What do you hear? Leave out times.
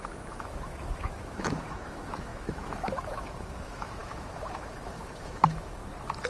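Steady rush of river water flowing.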